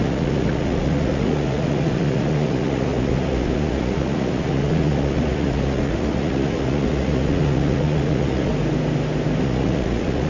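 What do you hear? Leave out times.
Steady mechanical hum of room machinery: a constant low drone over an even fan-like rush, unchanging throughout.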